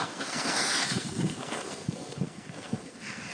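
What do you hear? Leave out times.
Alpine skis carving on packed snow.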